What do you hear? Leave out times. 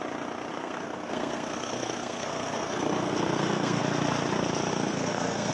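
Chaff cutter chopping green maize for fodder and blowing the chopped stalks out through its delivery chute.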